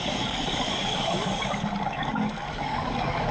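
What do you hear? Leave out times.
Underwater sound of scuba diving: bubbling, gurgling and hissing from divers' regulators and exhaled air bubbles.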